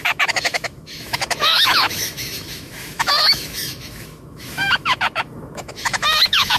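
Songbird nestlings calling to beg from the nest in five bursts of rapid, harsh, chattering notes, with short pauses between them.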